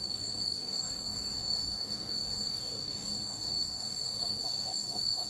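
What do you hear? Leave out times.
Insects droning in a steady, high-pitched whine made of two unbroken tones, typical of tropical cicadas.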